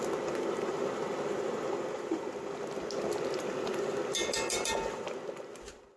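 Thick tomato-and-cashew curry sauce bubbling steadily in a pot, with a quick run of light clicks from a metal measuring spoon about four and a half seconds in. The sound fades and cuts off about six seconds in.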